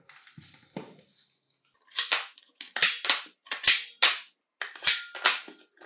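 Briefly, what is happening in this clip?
Battery spot welder fusing nickel strip onto 18650 lithium cells.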